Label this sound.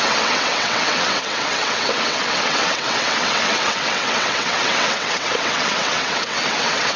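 rain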